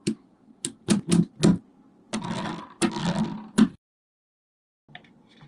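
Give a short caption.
Small magnetic balls clicking sharply as they snap onto one another, in quick irregular runs.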